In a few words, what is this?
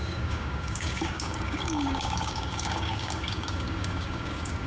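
water dispenser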